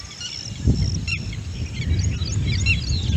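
Birds chirping and calling, with many short rising and falling chirps over a low, fluctuating rumble. A single sharp knock about half a second in.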